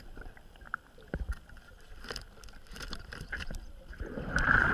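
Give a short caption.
Scuba diver breathing through a regulator underwater.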